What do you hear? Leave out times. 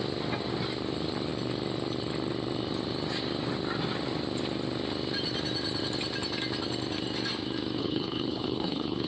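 Heavy diesel construction machinery working, with uneven knocks and clanks over engine noise.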